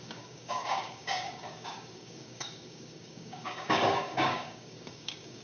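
Kitchen clatter from a can and a stainless-steel mixing bowl being handled: several short knocks and scrapes, the loudest about four seconds in.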